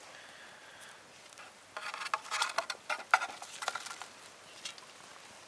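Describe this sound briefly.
Butter crackling quietly as it melts in an aluminium mess tin over charcoal, with light spatula scraping.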